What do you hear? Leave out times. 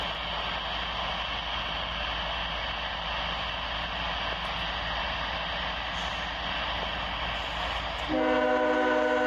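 Freight train's lead diesel locomotive sounding its multi-note air horn for a grade crossing in the standard pattern.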